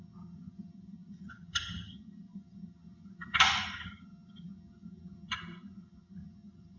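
Screwdriver working the screws of a small plastic device's back cover: three short sharp clicks and scrapes of metal on plastic, the middle one loudest, over a steady low hum.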